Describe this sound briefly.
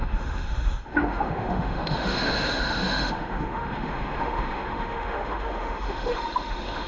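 Scuba regulator breathing heard underwater.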